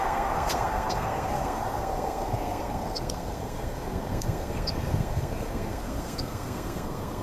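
A tarp shelter being pitched by hand: a wooden stick pole handled and set against the ground, giving a sharp click about half a second in, another near the middle, and a few soft thuds just after, over a steady outdoor hiss. A small bird chirps briefly now and then.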